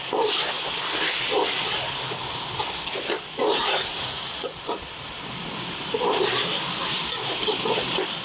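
Raw chicken pieces sizzling steadily in a hot tomato masala in a metal pan, while a slotted steel spoon stirs them with repeated scrapes and knocks against the pan.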